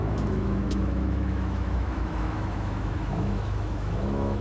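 Motor vehicle engine idling, a steady low hum, with two light clicks in the first second.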